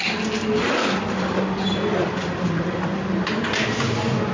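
Packing tape and paper being pulled off an air-conditioner unit, heard as a few short tearing rasps over a steady low hum.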